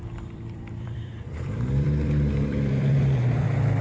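A motor vehicle's engine on the street, a low hum that grows louder from about halfway through as it comes closer.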